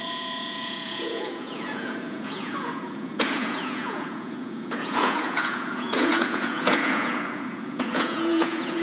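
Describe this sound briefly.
Boston Dynamics Atlas humanoid robot moving and being shoved: a steady whine from its hydraulic power unit.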